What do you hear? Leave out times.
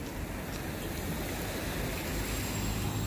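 Three-axle city bus driving past close by.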